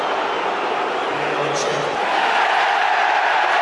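Football stadium crowd noise, a steady roar that swells louder a little past halfway.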